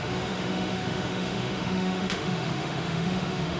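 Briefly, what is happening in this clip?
TIG welding an exhaust tube: the arc and welder make a steady, continuous hum with a light hiss over it.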